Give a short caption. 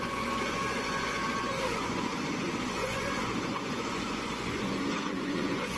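Mahindra 475 DI XP Plus tractor's three-cylinder diesel engine running hard while stuck in deep mud.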